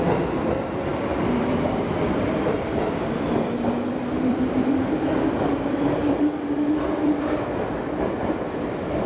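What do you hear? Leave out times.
JR West 205-series electric train pulling out and accelerating past, its traction motors whining and rising slowly in pitch over a steady rumble.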